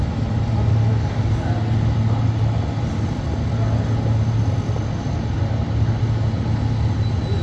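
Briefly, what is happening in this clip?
Train running past with a steady rumble and a strong low hum.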